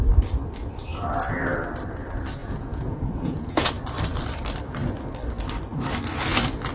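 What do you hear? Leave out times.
Freshly baked, layered açma rolls torn apart by hand: the crisp, flaky crust gives faint, irregular crackles as the layers separate and flakes drop onto the baking paper.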